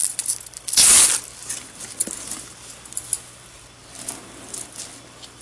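Packing tissue paper rustling and crinkling as it is pulled out of and handled around a new leather bag. There is one loud crinkle just before a second in, then a few light rustles that die away.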